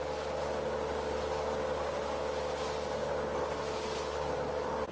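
A motorboat's engine runs steadily at cruising speed, a constant droning hum mixed with the rush of water from the wake. It cuts off suddenly near the end.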